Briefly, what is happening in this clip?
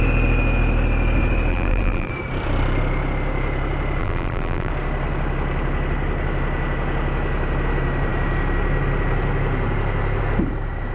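1989 International F5070 dump truck's engine running at idle.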